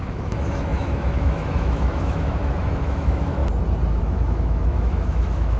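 Volvo 9600 coach's engine running as the bus pulls away, a low rumble with a steady hum that fades about two and a half seconds in.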